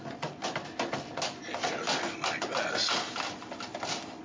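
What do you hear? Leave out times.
Plastic vent-blower housings of a microwave oven being handled and seated onto its sheet-metal cabinet: irregular plastic clicks, rattles and knocks.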